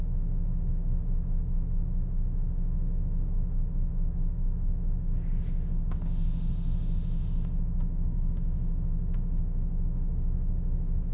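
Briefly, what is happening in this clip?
MAN truck's diesel engine and road noise running steadily at cruising speed, a deep continuous rumble.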